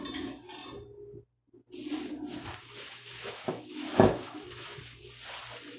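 Plastic shopping bag rustling and crinkling, with light clicks and knocks as items are handled. It is loudest and most continuous from about one and a half seconds in.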